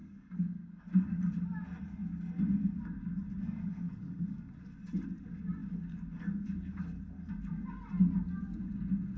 Fluxus bridge, Vilnius, Lithuania, contact
contact microphones on metalic construction of so-called Fluxus Bridge
Vilniaus miesto savivaldybė, Vilniaus apskritis, Lietuva, 18 October 2019